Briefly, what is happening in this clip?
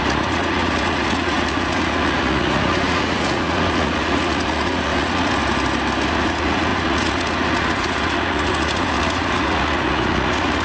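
Flash-butt rail welding under way on a Plasser & Theurer APT 1500 RA welding machine: a dense, steady crackling from the welding head as the rail ends are flashed, over the steady running of the machine's engine.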